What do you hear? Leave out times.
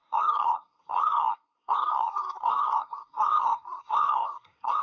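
Zebra dove (local perkutut) cooing.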